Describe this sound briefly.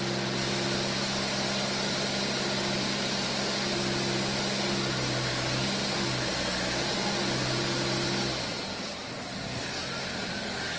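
CAT TH83 telehandler's four-cylinder CAT diesel engine running steadily while the boom is worked, its note stepping up and down a few times.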